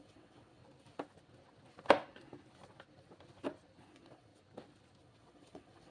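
Hands kneading fish dough into flour in a plastic bowl: soft, irregular patting and squishing, broken by a few short, sharp knocks, the loudest about two seconds in.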